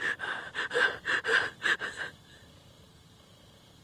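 A woman's quick, gasping breaths as she cries, about three or four a second, stopping a little over two seconds in.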